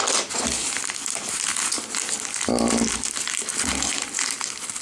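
Crinkling and rustling as a small nylon mesh pouch and plastic-wrapped kit items are handled, in many short, quick crackles. A brief hum of voice comes about halfway through.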